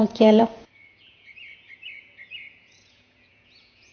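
A voice speaking for under a second, then faint high chirping over a low hiss for the rest.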